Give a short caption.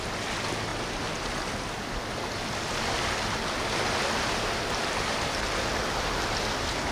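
Boat engines and rushing water on a river, heard as a steady wash of noise over a low hum. The noise swells a few times as boats pass.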